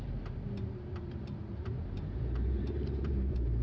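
Inside a car's cabin, the turn indicator ticks steadily over the car's idling engine as an oncoming car passes. About two seconds in, the engine note rises and grows louder as the car pulls away into a left turn.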